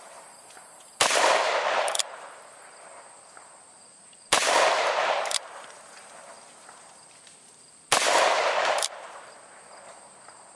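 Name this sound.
revolver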